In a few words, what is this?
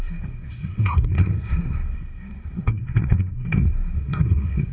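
bobsled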